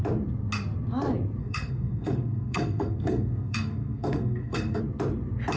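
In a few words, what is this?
metronome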